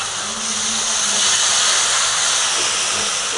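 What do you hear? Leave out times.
Wet masala paste sizzling and frying in hot oil in a metal kadhai, stirred with a metal spatula that clinks against the pan a few times.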